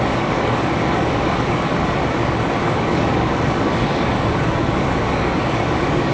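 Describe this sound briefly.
Steady road and engine noise of a moving car, heard from inside the cabin.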